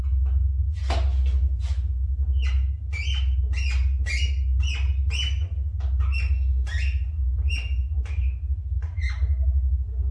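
A couple of light knocks, then about a dozen short, irregular squeaks of rubber and plastic rubbing as a windshield's edge is pressed into the rubber track of a motorcycle fairing. A steady low hum runs underneath.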